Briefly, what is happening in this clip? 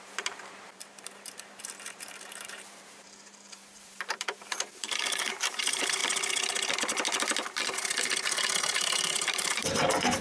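Hand tool working a wooden hatchet handle.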